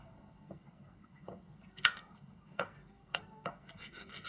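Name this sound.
cutlery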